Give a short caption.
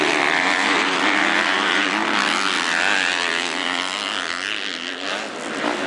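Several MX2 motocross bikes racing on a dirt track, their engines revving up and down over and over as riders accelerate and back off past the camera.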